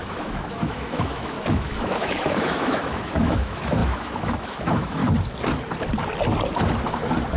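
Canoe paddles dipping and splashing in the water, an uneven run of strokes and knocks, over a steady rush of water and wind.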